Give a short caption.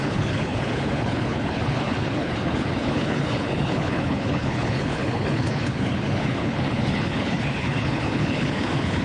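Double-stack intermodal container train rolling past: the steady noise of the well cars' steel wheels running on the rails, unbroken throughout.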